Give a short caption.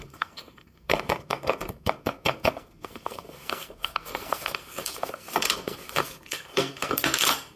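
Fingers tapping, pressing and scratching on the stiff clear plastic blister of a carded toy cookware set, making rapid irregular clicks and crinkles.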